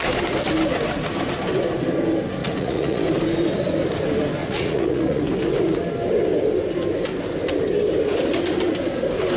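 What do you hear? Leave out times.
A flock of fancy pigeons cooing without a break, many low coos overlapping into a steady murmur.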